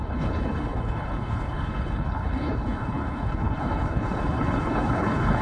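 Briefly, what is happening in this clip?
Vans driving past one after another, their tyre and engine noise swelling and fading with each pass. Horns toot over it.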